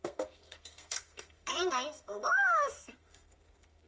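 A few sharp clicks of tableware being handled, followed by two drawn-out wordless vocal sounds from a woman, each rising and falling in pitch, the second louder.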